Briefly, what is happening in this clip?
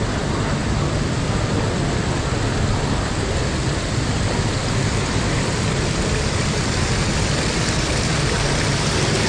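Steady wash of ambient noise in a large railway station.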